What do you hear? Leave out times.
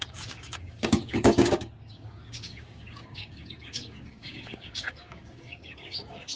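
Small birds chirping in the background.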